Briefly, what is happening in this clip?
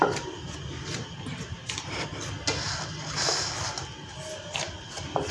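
Hands kneading whole-wheat roti dough in a steel bowl: faint, irregular soft pats, squishes and small knocks against the bowl, over a steady low hum.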